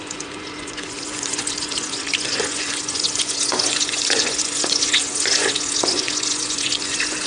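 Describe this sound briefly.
Halved boiled eggs sizzling and crackling in hot oil in an iron karahi, with a spatula stirring and scraping them through the pan.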